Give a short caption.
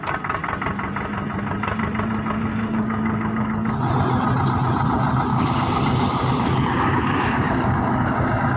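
Tractor-driven groundnut thresher running steadily: the tractor engine's hum under the rush of the threshing drum and fan as peanut plants are fed through.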